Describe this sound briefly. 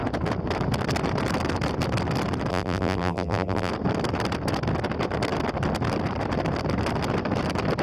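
Wind rushing over the microphone of a moving car, over the car's road and engine noise, with frequent brief gusts.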